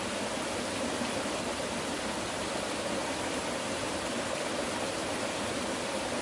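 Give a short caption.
Mountain valley stream rushing steadily.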